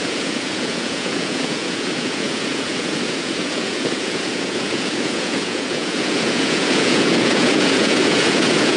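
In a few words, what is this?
ambient noise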